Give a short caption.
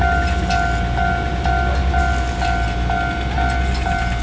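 Taiwan Railways freight train, an electric locomotive hauling hopper wagons, passing on curved track.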